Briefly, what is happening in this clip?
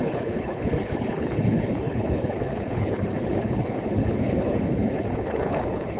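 Passenger train running at speed through a rock tunnel, with steady wheel-on-rail noise close up at the open door and occasional clicks of wheels over rail joints.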